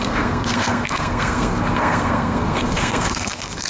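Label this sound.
booster pack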